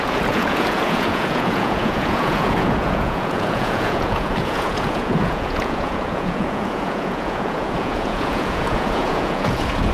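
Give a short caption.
Rushing water of a shallow river rapid, with water splashing against the hull of an open canoe close to the waterline as it runs through. Wind buffets the microphone, and there are a few short knocks.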